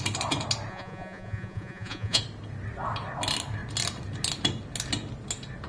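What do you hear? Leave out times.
Hand ratchet clicking in quick runs with short pauses between them, as the oiled head bolts of a Harley-Davidson Twin Cam engine are run down and lightly snugged.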